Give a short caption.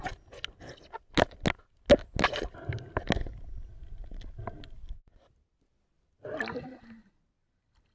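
Underwater noise of a free diver swimming and handling gear.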